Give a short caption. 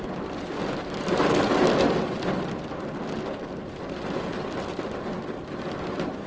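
Steady rain falling on a car windshield, heard from inside the car.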